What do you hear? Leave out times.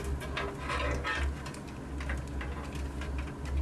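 Power supply cables and connectors being handled and routed on an open PC test bench: scattered light clicks and rattles of plastic and cable.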